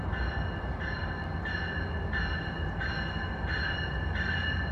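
Warning bell of an approaching GO Transit commuter train ringing in a steady, even beat, about three rings every two seconds, over a low diesel rumble, growing louder near the end as the train draws into the station.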